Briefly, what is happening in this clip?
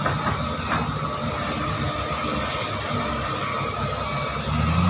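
Diesel engines of hydraulic excavators and a dump truck running steadily, with a few sharp knocks as the buckets dig and dump ore.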